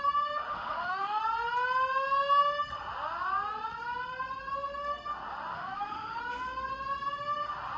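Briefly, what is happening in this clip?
Simplex 4100U voice evacuation fire alarm speakers sounding a repeating whoop tone, each note a rising sweep.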